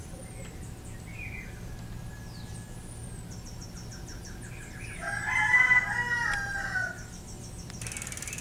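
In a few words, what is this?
rooster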